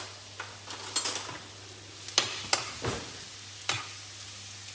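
Sliced fennel and shallots sizzling gently in olive oil in a frying pan, while a metal spoon stirs, scrapes and taps against the pan in about eight sharp clicks and clinks. A steady low hum runs underneath.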